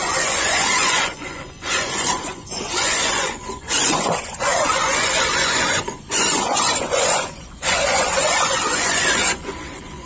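Electric motor and gear drivetrain of a scale RC rock crawler whining in repeated bursts of throttle, with short pauses between them.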